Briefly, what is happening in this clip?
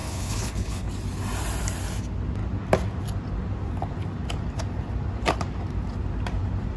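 Black plastic lid of a self-heating meal box being handled and lifted off: a series of sharp plastic clicks and taps.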